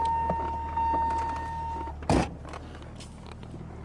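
1992 BMW 325i's straight-six engine idling steadily, with a steady high whine over it that stops about two seconds in, followed by a single sharp clunk.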